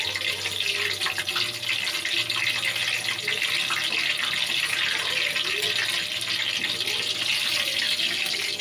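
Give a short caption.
Battered cabbage-and-chicken rolls deep-frying in hot oil in a karahi: a steady, dense sizzle and crackle. The rolls are fried golden and are being lifted out.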